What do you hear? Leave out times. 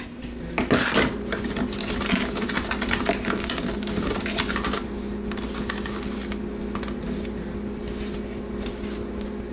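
Metal spoon scraping and tapping against a plastic tub and a plastic ice cube tray in irregular clicks, as a damp powder mixture is scooped and mashed into the tray's cells.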